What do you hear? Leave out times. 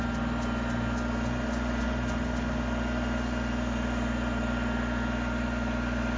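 Kubota compact tractor's diesel engine running steadily at a constant pitch while the tractor drives with a loaded front grapple.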